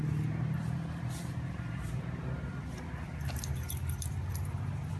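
A steady low mechanical hum runs throughout. About three and a half seconds in, a quick cluster of light metallic jingles comes from a dog collar's tags as the puppy runs.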